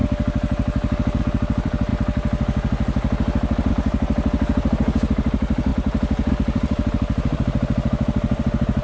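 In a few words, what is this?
motorcycle engine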